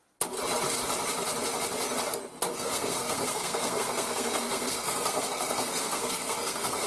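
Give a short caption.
A VW Beetle starter motor in a gearbox-bellhousing bench rig cranking an air-cooled VW flat-four engine.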